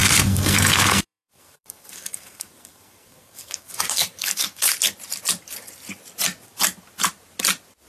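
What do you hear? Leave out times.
Hands squeezing a squishy stress ball and pulling apart pink crunchy slime: dense crackling and tearing over a steady low hum.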